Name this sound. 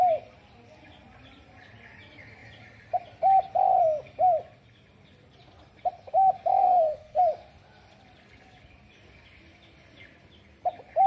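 spotted dove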